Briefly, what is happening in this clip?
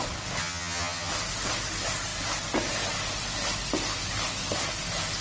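Onion, tomato and spice masala frying in a nonstick pan: a steady sizzle, broken by scattered taps and scrapes of a wooden spatula stirring it.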